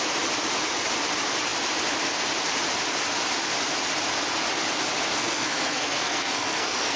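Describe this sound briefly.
Torrential rain pouring steadily onto paved and muddy ground and standing water, a dense unbroken wash of noise.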